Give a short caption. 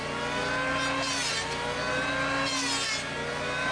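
Electric hand planer shaving bark and wood off a log in repeated passes.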